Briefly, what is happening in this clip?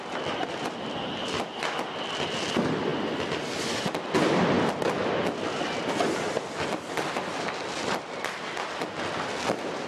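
New Year's Eve fireworks all around: firecrackers and rockets banging and crackling without a break.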